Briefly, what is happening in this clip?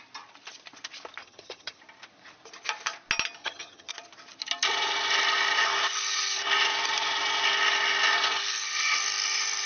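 A screwdriver scraping and prying packed wood out of a bi-metal hole saw, with rasping and clicking.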